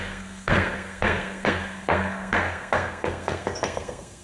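A truck's wheel and tire, just taken off, dropped onto the concrete shop floor and bouncing several times. The knocks start about half a second apart and come quicker and fainter until they die out.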